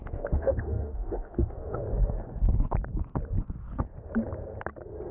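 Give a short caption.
Muffled underwater gurgling and sloshing picked up by a camera held below the surface.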